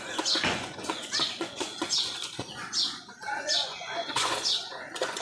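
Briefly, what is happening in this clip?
Domestic pigeons pecking grain off a concrete floor, many quick sharp clicks.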